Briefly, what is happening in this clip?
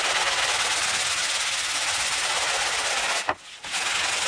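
Sandpaper rubbed by hand over a worn wooden tabletop in long back-and-forth strokes.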